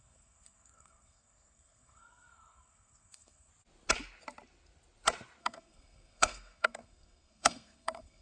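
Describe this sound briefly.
Sharp wooden knocks.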